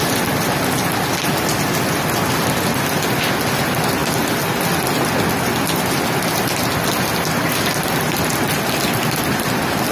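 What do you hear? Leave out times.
Steady rain falling on a paved rooftop, an even hiss with scattered drops ticking.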